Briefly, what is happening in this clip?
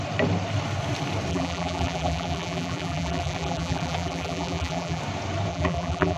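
Wooden spoon stirring a vegetable and halloumi stew in a pan, with a few light knocks against the pan over a steady hiss.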